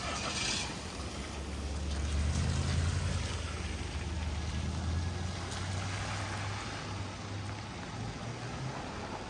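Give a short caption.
Traffic on a wet city street in heavy rain: vehicles pass over a steady rain haze.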